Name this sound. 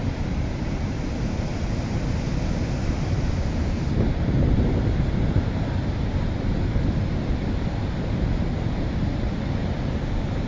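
flooded stream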